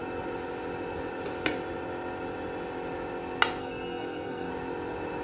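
Steady hum with two light clicks about two seconds apart, the second louder: a serving spoon knocking on the cooking pot as rice is dished out.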